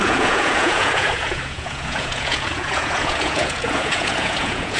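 Small sea waves washing over a rocky, pebbly shore: a steady hiss with a few faint clicks, starting just after a brief silence at the very beginning.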